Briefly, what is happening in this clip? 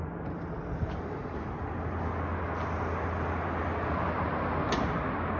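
Mercedes-Benz GLS 400d's 3.0-litre inline-six diesel idling with a steady low hum.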